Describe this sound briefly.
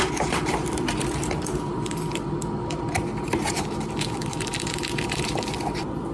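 Tableware and a paper instant-ramen cup being handled and set down on a wooden tray.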